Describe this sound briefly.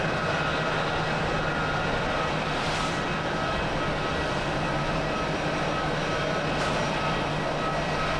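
Jet engine noise from a Boeing 747-8 climbing out after takeoff: a steady rumble with a few faint whining tones.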